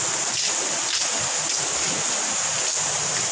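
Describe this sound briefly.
A steady rushing noise.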